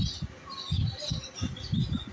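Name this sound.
spanner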